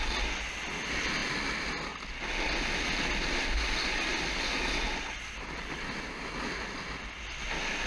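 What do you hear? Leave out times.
Snowboard base and edges sliding and carving on firm snow.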